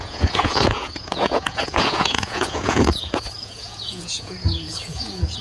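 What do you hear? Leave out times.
Small birds chirping steadily in the background.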